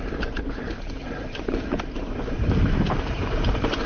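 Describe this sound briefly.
Mountain bike ridden fast along a dirt trail: tyres rolling over dirt and roots, with the bike rattling and knocking sharply over bumps.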